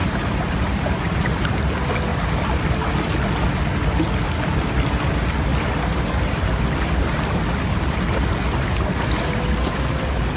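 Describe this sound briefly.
Shallow, fast-flowing rocky stream rushing over stones, a steady loud wash of water.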